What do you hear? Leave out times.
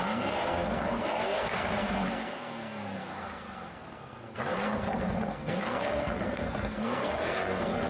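Lamborghini Urus 4.0-litre twin-turbo V8, standing still and revved through its Akrapovič exhaust: about eight quick blips, each rising sharply and falling back, with two longer stretches of idle in between.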